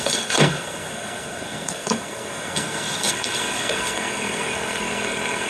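Sharp clicks of a small battery-powered portable fan being handled and its speed button pressed, the loudest about half a second in and two more around two seconds in. From about three seconds in the fan's motor runs with a steady hum and faint whine at its medium speed setting.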